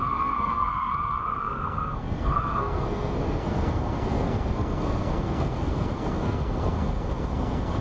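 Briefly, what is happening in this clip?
Car driving hard through an autocross course, its engine and wind on an outside-mounted camera's microphone making a steady rushing noise.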